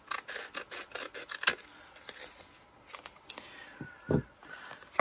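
Scissors cutting through a paper postcard edge: a run of short, crisp snips with a couple of sharper clicks, then a soft knock about three and a half seconds in.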